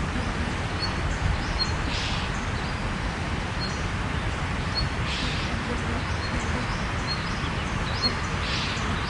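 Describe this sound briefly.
Outdoor natural ambience.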